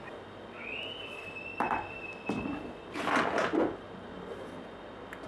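Laundry being loaded into a Bosch front-loading washing machine: soft rustling of clothes and small clicks, with a faint thin high tone for about two seconds near the start. Near the end come a couple of sharp plastic clunks from the machine's door or detergent drawer.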